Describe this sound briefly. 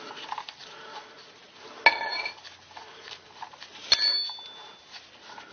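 Oil drain plug being unscrewed by hand from the oil pan: faint rubbing and ticking of the gloved hand and threads.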